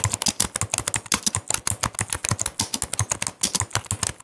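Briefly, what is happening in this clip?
Typing on a computer keyboard: a fast, steady stream of keystroke clicks, broken by a few short pauses.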